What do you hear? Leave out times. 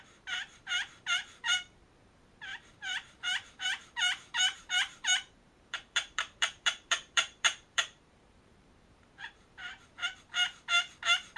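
Homemade friction turkey call made of two paint paddles and a flattened piece of copper tubing, worked by hand to imitate a hen turkey.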